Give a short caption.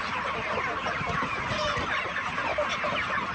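A large flock of 40-day-old chickens calling all at once, a steady chorus of many short overlapping calls, as the birds crowd around the feeders to eat.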